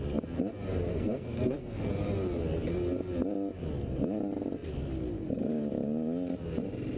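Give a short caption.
Dirt bike engine revving up and down again and again as the throttle is opened and closed.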